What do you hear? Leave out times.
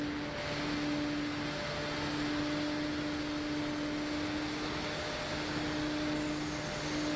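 Small electric motor of an FPV model aircraft whining at a steady pitch.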